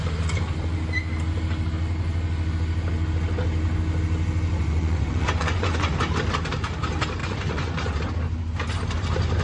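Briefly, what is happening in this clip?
Caterpillar 305.5E2 mini excavator's diesel engine running at a steady speed with a dense diesel clatter, while the machine is worked on its tracks.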